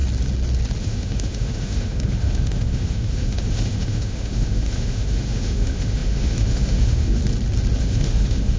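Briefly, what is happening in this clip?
Heavy rain falling on a moving car's roof and windscreen, heard from inside the cabin: a steady rush with scattered drop ticks over a constant deep tyre and road rumble.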